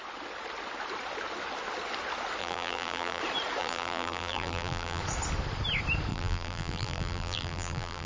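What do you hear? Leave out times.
Ambience of steadily running water with birds chirping.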